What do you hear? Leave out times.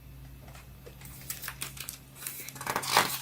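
Pages of a picture book being handled and turned.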